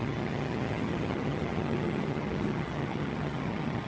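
Steady whir of a food-truck kitchen ventilation fan running, with a low steady hum under it.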